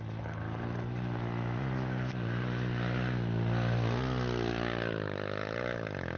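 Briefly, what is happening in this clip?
Trail motorcycle engine riding a rough dirt track, its pitch rising and falling again and again as the throttle is opened and closed.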